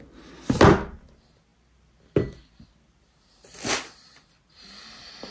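Packaging being handled during an AirPods Max unboxing: three short thuds about a second and a half apart, the first the loudest, then a soft rustle near the end.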